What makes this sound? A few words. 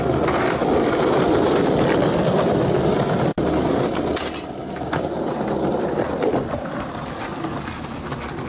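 skateboard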